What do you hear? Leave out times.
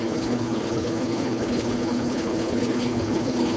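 Combine harvester running steadily while harvesting wheat, heard from inside the cab: a constant mechanical hum with a few steady engine tones.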